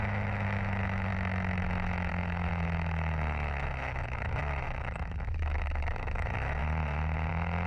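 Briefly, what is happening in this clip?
Old Honda CBR motorcycle engine running under way, its note rising and falling with the throttle.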